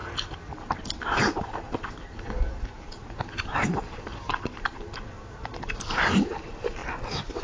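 Close-miked eating sounds: biting into and chewing sticky, sauce-glazed braised pork belly, with wet smacking and clicking mouth noises. The louder bites come about one and a half, three and a half and six and a half seconds in.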